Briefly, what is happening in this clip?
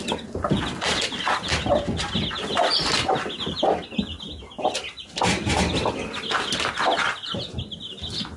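A brood of young chicks peeping in quick, thin, high notes, pausing now and then, while the mother hen clucks low among them. Scattered sharp taps run through it.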